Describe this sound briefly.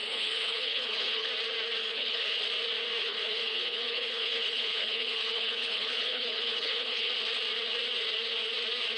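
Honeybees buzzing in a steady, even hum as they fly around and cluster on the front of a wooden hive.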